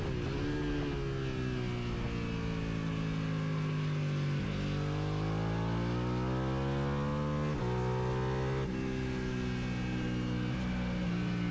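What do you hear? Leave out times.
Suzuki SV650 V-twin race motorcycle engine at racing pace, recorded onboard with wind rushing past. The revs fall through downshifts early on and rise again through quick upshifts.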